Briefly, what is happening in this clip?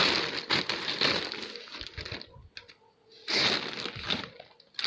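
Plastic courier mailer bag crinkling and tearing as it is pried and ripped open by hand, in irregular bursts broken by short silent gaps.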